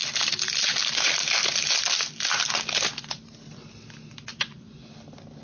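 Foil wrapper of a hockey card pack being torn open and crinkled by hand: a dense, rapid crackling that stops abruptly a little over three seconds in.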